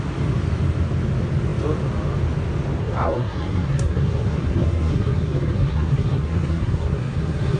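A steady low rumble of background noise, with a short voice about three seconds in and a single click at four seconds.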